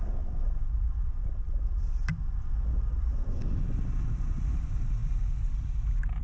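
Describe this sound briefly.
Wind and road rumble buffeting the microphone of a camera carried on a moving bicycle, a steady low rumble throughout.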